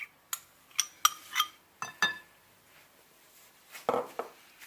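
Metal spoon clinking and scraping against glass bowls while yogurt is scooped out: a run of sharp clinks in the first couple of seconds, then a louder knock about four seconds in.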